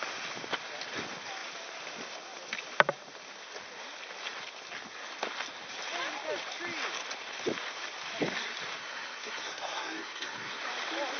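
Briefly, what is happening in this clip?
Steady swishing hiss of cross-country skis sliding and pushing on snow.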